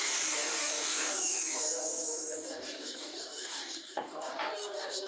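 A hiss with a faint falling whistle through it fades and cuts off about halfway in. Then come two short knocks a moment apart as the metal turbocharger centre housing is set down and handled on the work surface.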